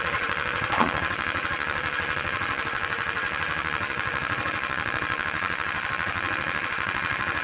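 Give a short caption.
Small air-cooled engine of a Motor Sich walk-behind tractor running steadily at idle, with an even pulsing beat.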